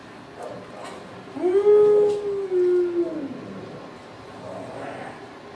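A dog gives one long howl of about two seconds, starting one and a half seconds in, its pitch rising at the onset, holding steady and dropping away at the end.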